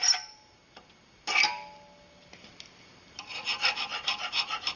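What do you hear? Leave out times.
A hand file rasps over a small brass hinge tube held in a vise, smoothing the ragged slot cut in the tube. It starts with three sharp clinks.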